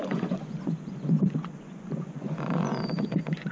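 Scattered knocks and bumps on a Hobie Pro Angler 14 fishing kayak as a small bass and gear are handled at the side of the boat, with a short rustling noise a little before two and a half seconds in. A bird gives a brief falling whistle about two and a half seconds in.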